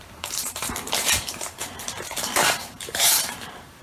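Foil booster-pack wrapper crinkling and being ripped open by hand, with two short sharp tears in the second half.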